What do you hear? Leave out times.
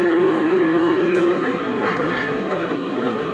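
O scale model freight train of Lionel hog cars rolling across a model bridge, a steady rumble and whir of wheels on the track with a steady hum underneath.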